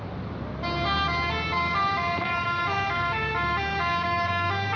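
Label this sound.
bus horn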